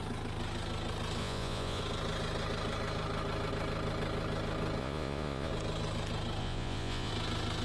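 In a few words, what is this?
tractor engine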